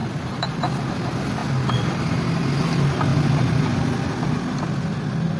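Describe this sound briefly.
Light metal clicks as motorcycle crankshaft parts are set onto a steel assembly jig, over a steady low workshop hum.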